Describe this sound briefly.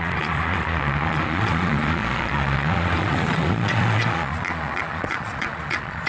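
A steady rushing noise.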